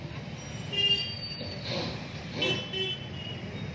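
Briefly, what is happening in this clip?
Street traffic with a steady low rumble and vehicle horns honking.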